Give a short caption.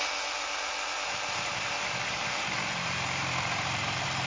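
Batavia 18 V cordless reciprocating saw cutting through a 4 cm thick wooden plank, cutting easily.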